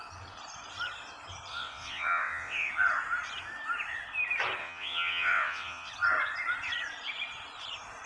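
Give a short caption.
Several birds calling outdoors.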